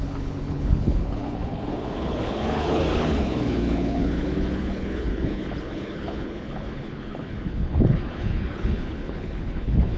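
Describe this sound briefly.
Street sound.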